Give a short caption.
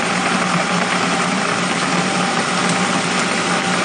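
NutriBullet blender motor running steadily under load as it purees watermelon chunks, with a low hum under a dense whir.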